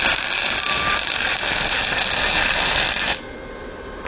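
Gasless flux-core wire-feed (MIG) welder laying a bead: the arc's steady crackle, cutting off sharply about three seconds in. A single short click follows near the end.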